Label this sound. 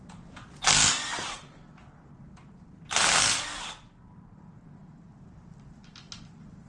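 power tool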